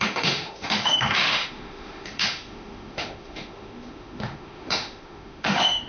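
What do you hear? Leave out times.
Xiangqi (Chinese chess) pieces being moved and set down on the board.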